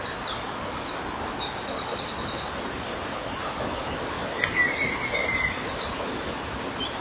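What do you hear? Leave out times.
High-pitched bird calls over a steady hiss.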